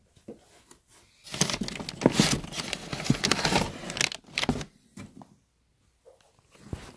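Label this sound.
plastic packaging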